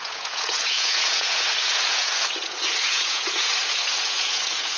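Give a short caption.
Hot oil sizzling loudly as turmeric-and-salt-coated black pomfret steaks are slid one by one into an aluminium wok.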